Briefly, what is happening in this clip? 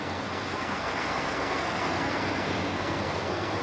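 Vintage diesel trucks driving past one after another, each engine swelling and fading as it goes by.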